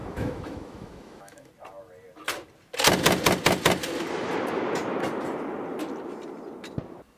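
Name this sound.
grenade launcher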